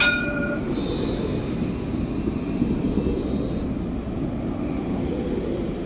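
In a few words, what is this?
tram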